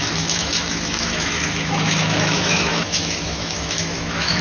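Potato and sabudana patties shallow-frying in ghee in a nonstick pan over low heat: a gentle, steady sizzle with many small crackles.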